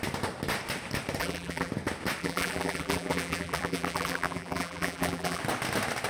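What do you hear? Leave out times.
A long string of firecrackers going off, a dense and continuous rapid crackle of pops. It is loud throughout.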